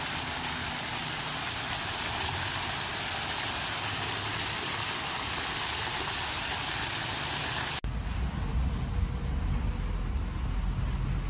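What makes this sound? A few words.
fountain, vehicle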